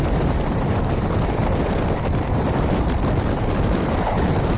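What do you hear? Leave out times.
An express train's coaches rushing past at speed on the adjacent track as two trains cross, blended with the rumble of the moving train, with heavy wind buffeting the microphone.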